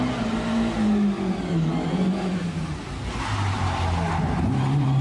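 Rally car engine revving hard on a closed stage, its note holding high, falling away about three seconds in as the driver lifts off, then climbing again as it accelerates.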